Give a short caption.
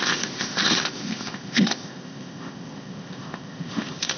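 Paper LEGO instruction sheet rustling and crackling as it is handled: a run of short crackles.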